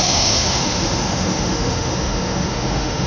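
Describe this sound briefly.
Tissue paper production-line machinery running with a steady mechanical noise.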